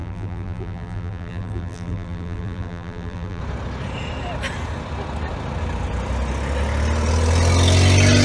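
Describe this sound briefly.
Road traffic heard from inside a car: a steady low engine rumble.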